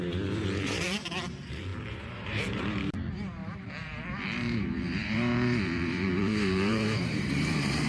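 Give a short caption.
Motocross dirt bike engines revving hard and dropping off again and again as the bikes race around the track, the pitch climbing and falling with each throttle change.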